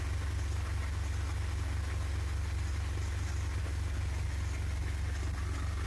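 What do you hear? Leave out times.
1969 Dodge A100 van's 318 V8 idling steadily while it warms up after a cold start, heard close up through the open engine cover.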